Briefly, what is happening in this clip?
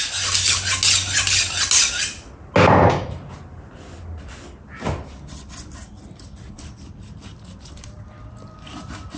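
A large kitchen knife and a wooden table and board being handled.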